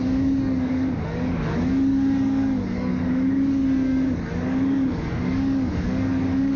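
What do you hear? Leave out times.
2020 Lynx Boondocker snowmobile's two-stroke engine running hard while climbing through deep powder, its pitch repeatedly dropping and climbing back as the throttle is worked.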